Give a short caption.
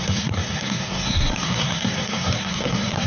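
Rain: scattered raindrops ticking irregularly close to the microphone over a faint steady hiss.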